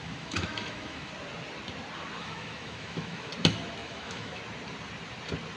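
Scattered light clicks and taps as a screwdriver works the screw terminals of a manual fire alarm pull station's terminal block in its plastic housing. The sharpest click is a little before three and a half seconds in, over steady background room noise.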